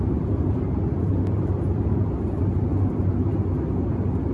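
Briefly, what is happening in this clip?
Steady in-flight cabin noise of a Boeing 757-300: a low rumble of engines and airflow through the fuselage.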